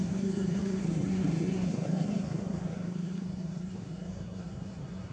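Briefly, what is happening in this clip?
A motor engine running steadily, with a low hum.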